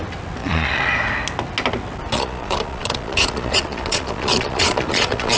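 Ratcheting driver clicking in short, uneven runs, about two to three clicks a second, as the 8 mm bolt holding a car's exterior door handle is run in and snugged. There is a brief scraping rustle about half a second in, before the clicking starts.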